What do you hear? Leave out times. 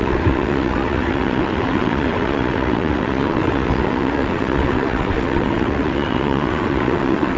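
Steady low background rumble, even throughout, with no distinct bird calls or other events standing out.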